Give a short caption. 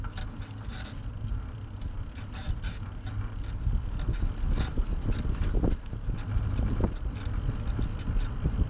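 Wind buffeting the microphone over the rumble of a bicycle-towed pet trailer rolling on asphalt, with frequent small rattles and knocks from the trailer and bike over bumps in the path.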